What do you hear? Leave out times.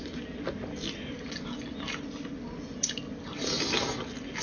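Close-up wet eating sounds of braised chicken drumsticks eaten by hand: many sharp lip smacks and sucking clicks, meat tearing and chewing, over a steady low hum.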